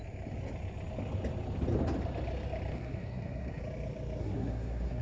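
A motor vehicle's engine running steadily: a low rumble with a steady tone that comes in about one and a half seconds in.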